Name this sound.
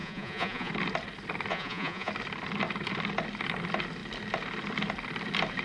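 spinning wheel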